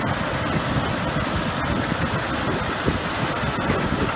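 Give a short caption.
John Deere tractor running steadily under load as it drives a PTO-driven Gramegna crankshaft spading machine through the soil, with a faint steady whine over the engine.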